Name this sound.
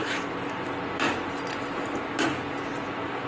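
spoon and pan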